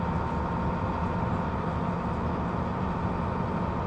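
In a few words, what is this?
bus engine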